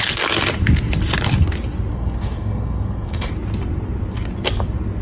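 Foil wrapper of a trading-card pack crinkling as it is torn open and peeled off the cards, loudest in the first second and a half. After that, a few short, soft rustles as the stack of cards is handled.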